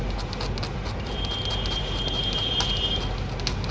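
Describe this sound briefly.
Metal blade scraping and picking at the burnt copper and fibreglass layers of a laptop motherboard, with small irregular scratches and clicks, to clear a 19 V rail shorted to the inner ground layer.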